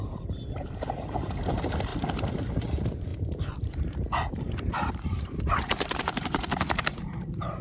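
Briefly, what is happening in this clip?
Springer spaniel splashing out of shallow river water onto a concrete slipway, over a low rumble of wind on the microphone.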